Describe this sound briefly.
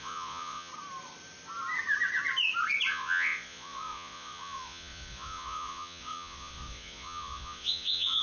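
Caged zebra doves (perkutut) cooing in short repeated notes all through, with three loud bursts of rapid chirping birdsong over them.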